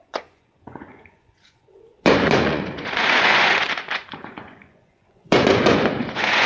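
Aerial fireworks bursting: a small pop, then two loud bangs about three seconds apart, each followed by a couple of seconds of dense crackling as the glittering stars fall.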